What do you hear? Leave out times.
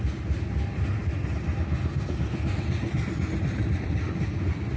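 Train rolling past: a steady rumble with rapid, continuous clicking of wheels over the track.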